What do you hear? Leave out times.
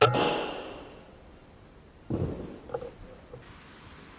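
A series of quiet shots from an Air Arms S510 .177 PCP air rifle, each a sharp crack.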